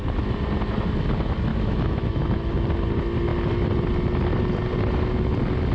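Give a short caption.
Yamaha RD350's two-stroke parallel-twin engine running at road speed through DG expansion chambers, with heavy wind rumble on the microphone.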